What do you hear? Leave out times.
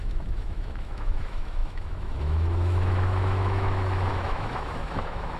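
Honda Ridgeline TrailSport's 3.5-litre V6 engine pulling the truck away up a dirt trail.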